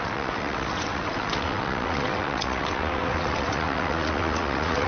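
Steady outdoor background noise with a low hum underneath and a faint thin tone near the end.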